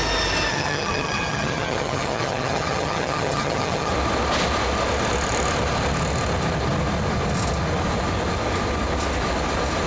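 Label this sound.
diesel locomotive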